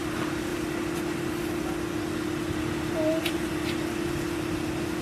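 Steady mechanical hum at one constant pitch over outdoor background noise, with a few faint ticks.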